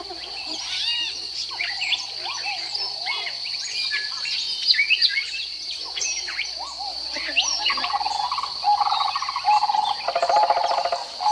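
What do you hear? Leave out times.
Swamp wildlife soundscape: many birds chirping and calling over a steady high insect drone.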